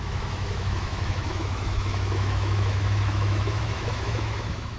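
A motor's low, steady hum that swells toward the middle and fades again, like a vehicle going by, and cuts off abruptly at the end.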